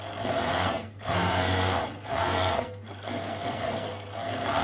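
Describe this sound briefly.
Juki MO-6714S four-thread industrial overlocker stitching a seam in knit fabric. It runs in several short bursts with brief stops between them, over a steady low hum.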